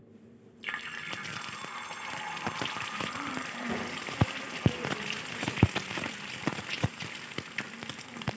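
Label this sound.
frying egg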